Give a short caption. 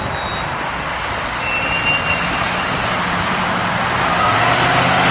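City street traffic: motor vehicles passing.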